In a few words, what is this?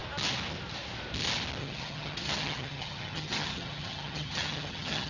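building implosion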